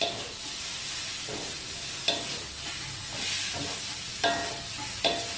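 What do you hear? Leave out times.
Sliced okra sizzling in a hot oiled pan while being stir-fried.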